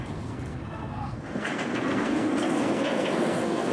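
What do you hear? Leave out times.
Rocky Mountain Construction hybrid roller coaster train running over its steel track on a wooden structure.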